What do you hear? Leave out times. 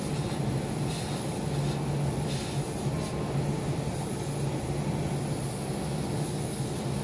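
Dual-head fabric laser cutting machine running: a steady hum with a faint high whine.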